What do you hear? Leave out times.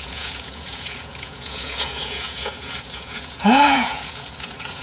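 Crunchy chewing of crispy fried chicken, the crust crackling in a steady stream of small clicks close to the microphone.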